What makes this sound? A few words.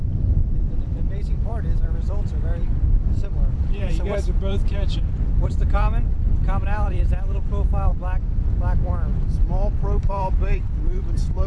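wind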